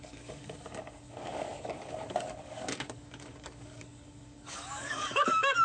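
Cardboard box being handled and clear plastic pen oiler tubes tipped out, sliding and clicking onto a table. A short, louder vocal sound comes near the end.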